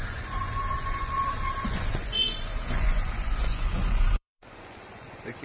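Low rumble and wind noise of riding in a moving vehicle, which breaks off a little over three and a half seconds in; then insects, crickets by their sound, chirping in an even high pulse of about five a second.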